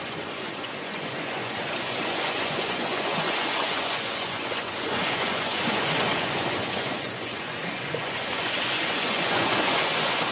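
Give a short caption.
Road and wind noise of a moving car, heard from inside.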